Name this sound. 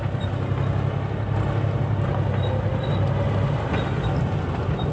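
vehicle engine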